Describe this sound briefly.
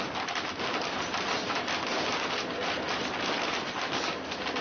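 Electric trolley car running along its track, heard from inside the car: a steady rattling rumble of wheels on rail, full of small clicks and knocks.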